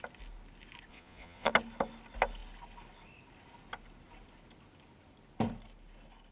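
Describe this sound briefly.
Scattered sharp knocks and thumps on a canoe's hull while boats are handled at the shoreline.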